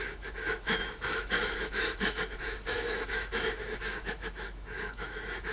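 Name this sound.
breathing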